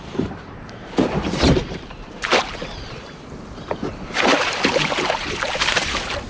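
A hooked fish splashing and thrashing at the surface as it is scooped into a landing net beside a kayak. There are a few short splashes, then a longer bout of splashing about two-thirds of the way through.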